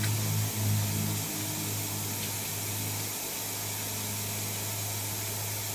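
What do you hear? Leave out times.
Steady background hiss of room noise.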